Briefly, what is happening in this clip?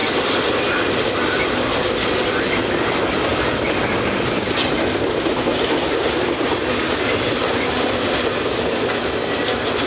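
Double-stack intermodal container well cars rolling past on the rails with a steady rumble and clatter of wheels.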